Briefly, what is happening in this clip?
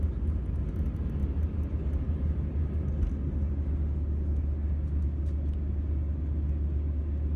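Airbus A321 jet engines at takeoff thrust with the rumble of the takeoff roll, heard inside the cabin over the wing as a loud, steady, deep rumble.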